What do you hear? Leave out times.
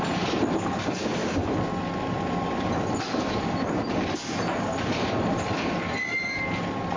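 Sawmill lumber-handling machinery running: chain transfer-deck conveyors carrying sawn boards, a continuous loud mechanical din with frequent knocks and clatter of boards and chain, over a steady whine.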